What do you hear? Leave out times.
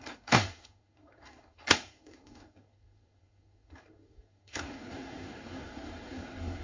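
Clicks and knocks as a toner cartridge is swapped in a Canon LBP251 laser printer.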